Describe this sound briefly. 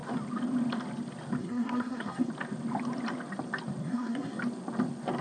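A paddle working through water on a small paddled craft: many small splashes and drips at irregular moments over a steady low wash of moving water.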